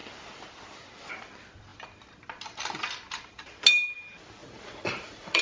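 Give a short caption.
Steel engine-stand mounting arms, bolts and hand tools clinking and knocking against each other as the stand is bolted to the back of an engine block.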